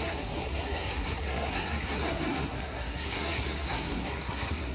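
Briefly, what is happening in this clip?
Union Pacific train rolling past, a steady rumble of wheels on rail that holds unchanged throughout.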